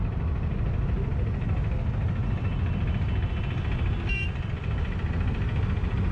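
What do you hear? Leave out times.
Road traffic heard from an open rickshaw in motion: a steady low rumble of vehicles and road noise.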